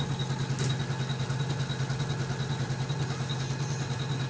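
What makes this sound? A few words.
embroidery machine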